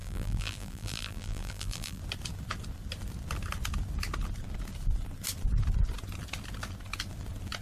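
Light, irregular clicks and taps of a small screwdriver and tiny screws against a laptop's plastic bottom case as the screws beneath the battery bay are taken out, with one sharper knock a little past halfway.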